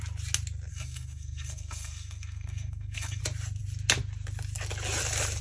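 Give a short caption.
Packaging on a stack of cards being cut and torn open: crinkling and tearing with a few sharp snips.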